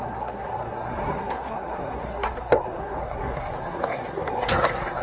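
A 13-horsepower engine-driven high-pressure sewer jetter running steadily with an even hum. A sharp knock comes a little under three seconds in, and a few more clacks near the end.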